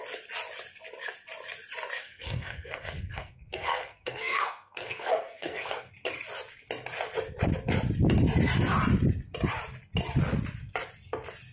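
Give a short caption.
A spatula scraping and knocking against a metal kadai in quick irregular strokes as a thick masala paste is stir-fried until the oil separates.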